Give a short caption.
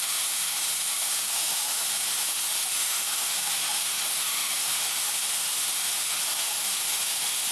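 Cuisinart food processor motor running steadily at full speed, grinding bread ends into fine breadcrumbs.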